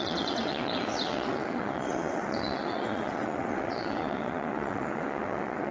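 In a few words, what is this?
songbird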